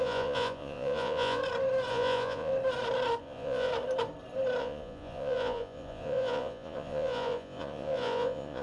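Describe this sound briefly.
Bridgeport milling machine taking a slotting cut in 4140 steel with a 3/16-inch disc milling cutter.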